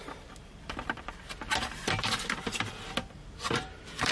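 Black plastic lid being handled against the rim of a white five-gallon plastic bucket: rubbing and scraping, broken by a series of sharp clicks and knocks, the loudest about two seconds in and just before the end.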